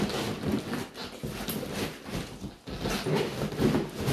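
Cardboard scraping and rubbing as a long inner box is slid and lifted out of a cardboard shipping carton, with irregular scuffs and rustles.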